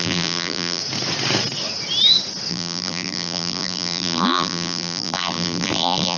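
Insects chirping steadily in a film soundtrack played over an auditorium's speakers, with a short rising voice sound a little after the middle and a few soft breathy sounds after it.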